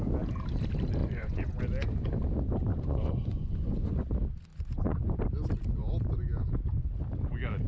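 Wind buffeting the microphone, a steady low rumble that dips briefly about four and a half seconds in, with water splashing at the boat's side and short indistinct voices.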